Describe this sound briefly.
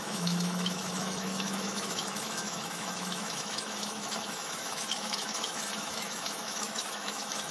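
Basa fish fillet in a gram-flour masala coating shallow-frying in hot oil in a frying pan: a steady sizzle with dense fine crackling.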